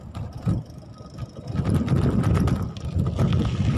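Handling rumble and knocking of a phone riding in a moving bicycle's wire basket, with wind on the microphone.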